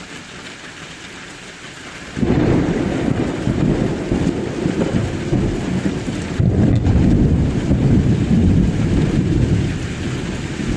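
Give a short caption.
Steady heavy rain.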